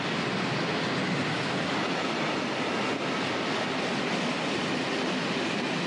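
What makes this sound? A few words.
freight train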